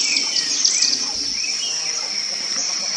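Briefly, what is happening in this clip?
Wild birds chirping and calling.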